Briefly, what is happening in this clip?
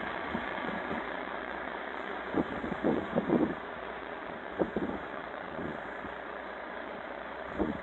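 Diesel semi truck running at low speed as it slowly pulls a tarped flatbed trailer out, a steady engine and rolling noise, with several brief low thumps scattered through.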